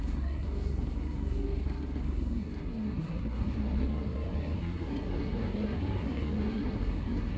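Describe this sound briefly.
Scania DC9 five-cylinder diesel of a Scania K230UB bus, heard inside the cabin.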